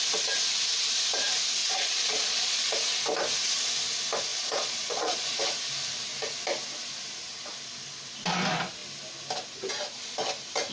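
Chopped tomatoes sizzling in hot ghee with fried onions in a steel karahi, stirred with a metal spoon that scrapes and clinks against the pan. The sizzle dies down gradually, and the loudest scrape comes about eight and a half seconds in.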